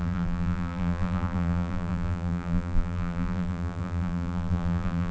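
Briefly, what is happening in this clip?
Bicycle tyres rolling over a wet crushed-limestone trail: a steady low rumble with small crackles of grit.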